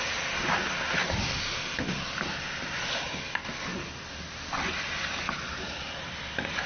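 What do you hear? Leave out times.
Bone-in beef chunks with onion, peppers and garlic sizzling in hot oil in a pressure-cooker pot, sautéed, while a wooden spoon stirs and scrapes through them with small clicks.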